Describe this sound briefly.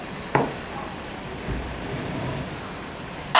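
A few faint light knocks as a steel plane iron is set into its wooden plane body.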